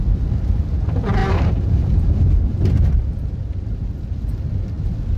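Inside a moving car on a wet road: a steady low rumble of tyres and engine, with a brief louder sound about a second in and a short thump around two and a half seconds in.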